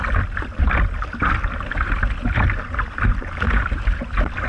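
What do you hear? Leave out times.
Kayak paddle strokes splashing and dripping water, picked up close by a GoPro's built-in microphone on the kayak's bow, as repeated irregular splashes over a low buffeting rumble on the microphone.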